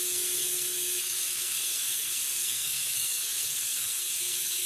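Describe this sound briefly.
Air spray gun spraying paint.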